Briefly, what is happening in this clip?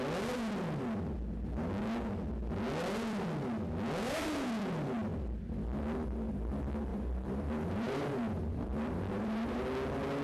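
Kawasaki ZX-10R's inline-four engine revved again and again through an Austin Racing aftermarket exhaust.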